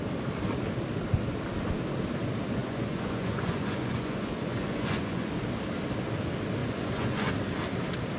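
A steady rushing noise outdoors, with a few faint knocks in the second half.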